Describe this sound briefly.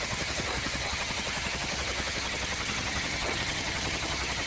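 Home-built propane-fuelled pulse jet engine with a Tesla-valve intake running steadily: a loud, rapid, unbroken stream of combustion pops.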